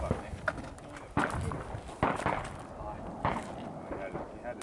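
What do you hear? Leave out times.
Gunshots from a shooter firing at distant targets.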